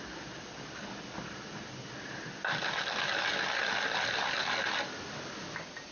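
Frozen sloes clattering: a quiet start, then a click and a couple of seconds of dense rattling of small hard berries, stopping abruptly.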